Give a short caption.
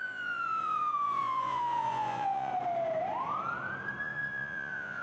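2009 Pierce Arrow XT fire engine on an emergency response: a steady low rumble.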